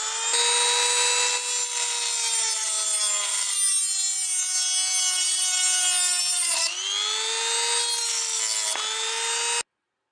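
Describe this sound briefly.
A handheld rotary tool cutting through a mesh strainer's steel wire handle: a motor whine over a harsh grinding hiss, its pitch slowly sagging as the tool bites.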